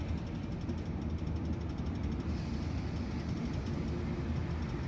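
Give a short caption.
Steady drone of an intercity coach's engine and tyres heard from inside the cabin while cruising on a highway.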